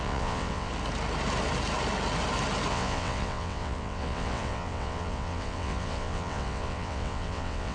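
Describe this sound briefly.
Heavy rain falling as a steady hiss, with a constant low rumble underneath.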